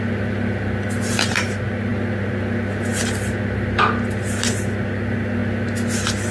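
Magic: The Gathering cards being flipped through one by one in the hand: a few soft card-on-card clicks and slides, the sharpest a quick pair about one and a half seconds in, over a faint steady electrical hum.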